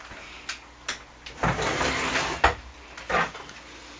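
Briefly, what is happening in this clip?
Gear being handled: a few light knocks and clicks as items are set down and picked up.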